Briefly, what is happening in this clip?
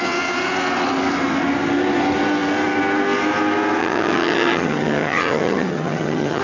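Several compact speedcars racing on a dirt track, their engines revving hard together through the lap.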